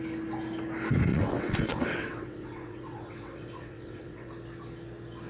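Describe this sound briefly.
Volume Lighting Minster ceiling fan running, a faint steady whoosh and hum.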